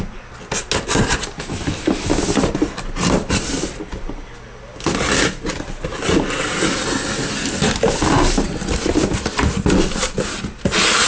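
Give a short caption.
A cardboard shipping case sealed with tamper-evident packing tape being opened by hand: tape tearing and cardboard flaps scraping and rustling in irregular clicks and scrapes.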